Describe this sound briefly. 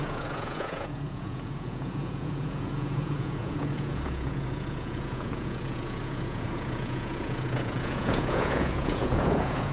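Nissan Navara 4x4 ute crawling slowly down a steep rocky track, its engine running at low revs with a note that wavers up and down, and a few crunches of tyres over rock.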